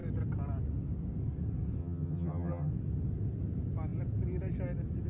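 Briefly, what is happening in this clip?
Steady low rumble of an airliner cabin in flight.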